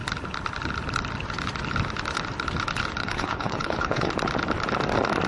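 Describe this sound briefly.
Wind rushing over the microphone and tyre noise on pavement from a bicycle riding along at speed.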